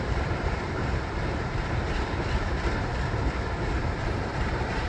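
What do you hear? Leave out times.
Diesel engines of a 1955 ALCO FPA-4 and a 1946 ALCO S1 locomotive idling while warming up, a steady low rumble.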